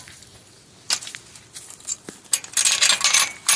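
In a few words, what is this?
animal call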